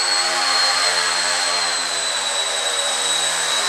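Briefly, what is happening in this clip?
Electric motor and propeller of a Breeze Pro FP3 indoor foam RC plane whining continuously, its pitch and loudness rising and falling with the throttle.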